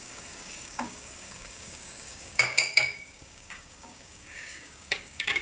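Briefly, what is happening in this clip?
Spinach and potato curry sizzling in a kadai while a spoon stirs and scrapes the pan.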